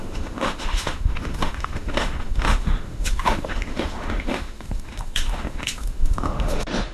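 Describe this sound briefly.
Close-miked eating sounds of a person eating rice and spicy chicken stew with her fingers: steady chewing with many small wet mouth clicks and several louder bursts.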